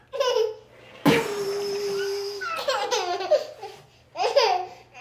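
A toddler laughing in short bursts, with a long, held, high-pitched laughing squeal about a second in.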